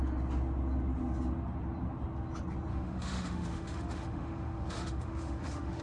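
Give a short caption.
JR Shikoku 2000-series diesel multiple unit heard from inside the driver's cab, rolling into a station with a low engine and running rumble and a steady drone. Irregular clicks and clunks come from the wheels passing over points and rail joints.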